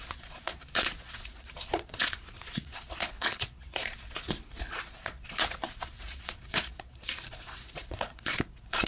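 A deck of tarot cards shuffled by hand: a scatter of irregular, short soft clicks and snaps of the cards against each other.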